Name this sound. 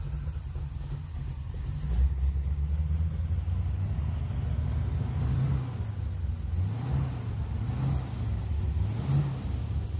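truck engine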